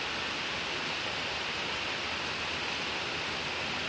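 Heavy downpour of rain: a steady, even hiss that does not change.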